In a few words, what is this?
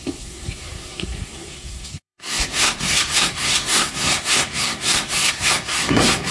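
hand saw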